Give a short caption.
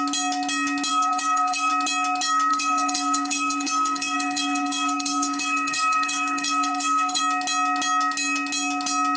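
US&S teardrop railroad crossing bell, an electric bell whose solenoid-driven striker hammers the gong in rapid, even strokes.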